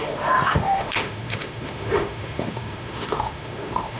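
A Chow Chow puppy chewing a piece of raw carrot: faint, irregular crunching and wet mouth clicks.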